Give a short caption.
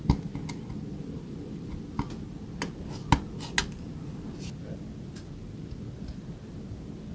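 A hobby knife blade scoring and cutting thin brass sheet: scattered sharp ticks and scrapes of steel on brass.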